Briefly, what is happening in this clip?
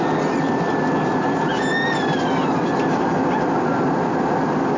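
Steady cabin noise of an Airbus A320-232 in cruise: an even rush of airflow and engine noise heard from a window seat over the wing.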